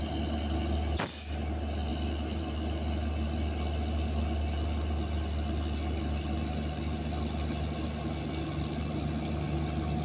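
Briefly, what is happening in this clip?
WDP4D diesel-electric locomotive's engine running with a loud, steady deep drone as it draws the train slowly past, growing gradually louder.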